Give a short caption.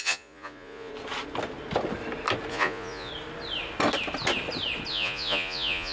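Sharp metallic clicks and knocks of an adjustable wrench on the crankshaft nut of a seized 1969 Triumph T150 Trident three-cylinder engine as it is forced against an engine that will not turn.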